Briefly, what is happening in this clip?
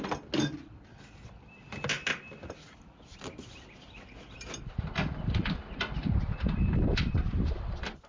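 Ribbed rubber air-intake hose being pushed and worked back onto the engine by hand: scattered clicks, knocks and rubbing of rubber on plastic.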